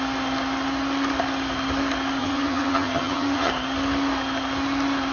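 Handheld electric mixer running at one steady speed, its beaters blending boiled eggs and mayonnaise in a glass bowl.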